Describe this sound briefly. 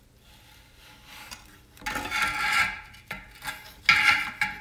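Tongue-and-groove pliers gripping and turning a plastic mounting nut on the underside of a toilet tank. Metal jaws scrape and click on the plastic in irregular strokes.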